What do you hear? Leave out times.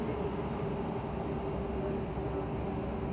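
Bombardier C951 metro train running, heard from inside the car.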